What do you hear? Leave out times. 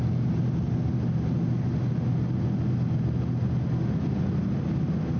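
Steady cabin noise inside a Boeing 767-300 airliner in flight: an even drone of its jet engines and the airflow, with a steady low hum, unchanging throughout.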